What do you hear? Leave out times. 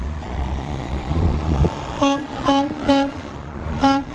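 Semi trucks driving past with engine and road noise.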